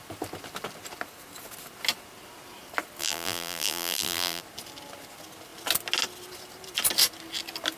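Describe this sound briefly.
Metal bar clamps being handled and set on a wooden frame: irregular clicks and clinks.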